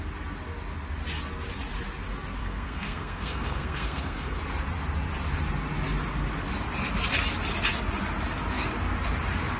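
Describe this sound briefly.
Swan feather dragging and brushing ink across unbleached Wenzhou paper in short, irregular scratchy strokes, over a low rumble.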